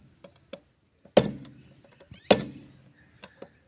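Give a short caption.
Hand hammer striking a screwdriver used as a drift against the notched front wheel hub nut of a John Deere tractor, knocking the nut round to loosen it. About a dozen sharp blows, irregularly spaced.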